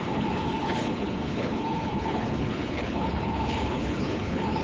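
Odakyu 60000-series MSE Romancecar electric train running into the platform, a steady rumble with a few sharp clicks. Over it a single-pitch beep sounds for most of a second and stops, repeating about every second and a half.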